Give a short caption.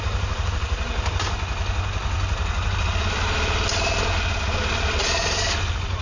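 ATV engine running slowly with a steady low throb as the quad creeps down a steep rocky slope on a line, with a couple of sharp clicks or knocks.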